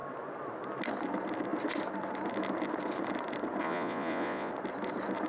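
Ride noise from an Inmotion V8 electric unicycle on concrete, heard through a camera mounted on it: a steady rumble with a faint wavering motor whine. There is a sharp knock about a second in, followed by smaller clicks and rattles.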